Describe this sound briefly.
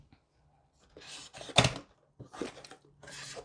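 Cardboard packaging being opened and handled: a series of sharp taps and knocks as box flaps are pulled open and an inner box slides out, with rustling cardboard and paper scrapes.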